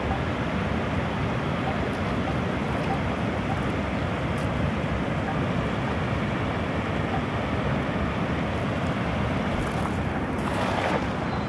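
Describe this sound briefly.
Steady rush of water spilling over a small concrete weir.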